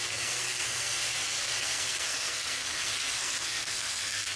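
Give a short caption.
Model train running on a layout's track.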